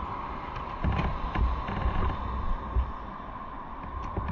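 Motorcycle on the move: a steady whine and rumble with wind noise on the microphone, broken by several thumps and knocks between about a half and two and a half seconds in.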